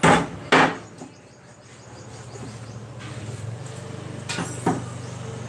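Kitchen knife chopping on a wooden cutting board: three sharp chops about half a second apart at the start, then two softer chops near the end.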